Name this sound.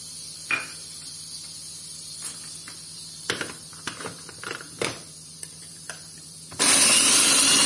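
food chopper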